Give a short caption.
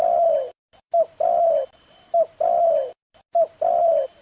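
Spotted dove cooing.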